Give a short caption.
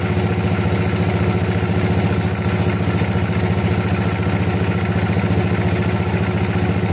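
Bandsaw mill running steadily, its band blade cutting lengthwise through an old teak log.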